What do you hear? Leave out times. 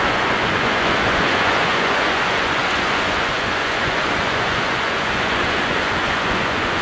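Calm sea at very low tide.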